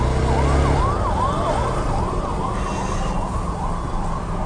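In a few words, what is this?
siren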